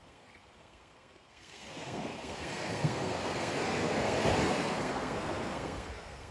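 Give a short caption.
Small waves washing gently onto a sandy shore of a calm bay.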